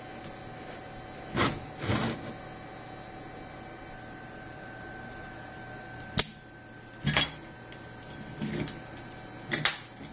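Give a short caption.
Steel lathe-chuck parts being handled on a metal workbench: about half a dozen short metal knocks and clinks at irregular moments.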